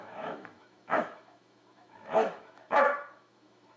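Dog giving a series of short, pitched barks in its "talking" manner, about five in four seconds, the one near the end the loudest.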